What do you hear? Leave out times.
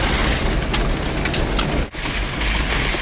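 Off-road vehicle running on a rough dirt track, heard from inside the cab.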